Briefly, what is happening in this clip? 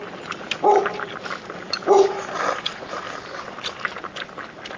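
A dog barking.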